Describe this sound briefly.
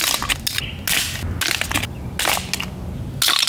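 A claw hammer repeatedly smashing 3D-printed plastic test bars against a rock in a strength test, with the printed parts cracking and breaking.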